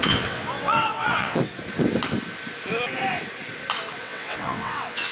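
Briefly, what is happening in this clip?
Baseball game sounds.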